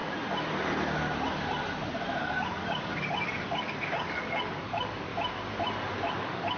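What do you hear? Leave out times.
White-breasted waterhen calls.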